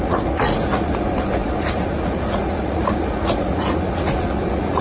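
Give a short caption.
Kitchen knife cutting red bell pepper and tomato on a wooden cutting board: scattered sharp knocks of the blade meeting the board.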